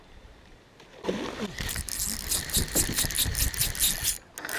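A sudden loud burst about half a second in as a smallmouth bass strikes a topwater popper, then a spinning reel clicking rapidly as the hooked fish is fought.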